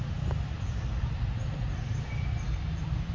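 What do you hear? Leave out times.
Steady low rumble of outdoor background noise.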